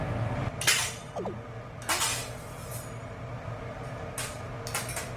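Metal utensils clattering against dishes or cookware: four short, sharp clatters, the last one doubled, over a steady low hum.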